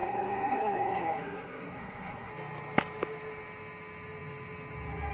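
Stepper motors of a CNC plasma table's gantry and Z-axis whining steadily during a dry test run, with the pitch changing about a second in. Two sharp clicks come close together about two and a half seconds in.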